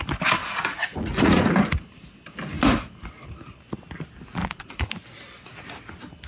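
Rummaging through a kitchen drawer: utensils clattering and knocking against each other, with one louder knock about two and a half seconds in, then a few faint clicks.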